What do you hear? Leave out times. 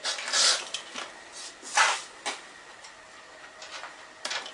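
Clear acrylic quilting ruler and cotton fabric being handled on a cutting mat: a few faint, scattered scrapes, slides and light taps as the ruler is lifted and set down again and the fabric block is turned.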